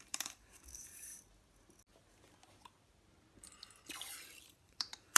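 Jars, lids and containers handled on a kitchen counter: a few clicks at the start, a soft scraping rustle about four seconds in, and a single sharp click near the end.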